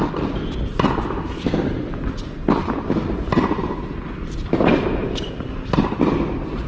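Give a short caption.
Tennis balls being struck by a racquet and bouncing on an indoor hard court in a steady rally of groundstrokes.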